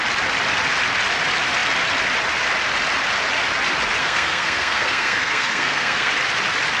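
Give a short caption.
Large audience applauding steadily, a long unbroken round of applause.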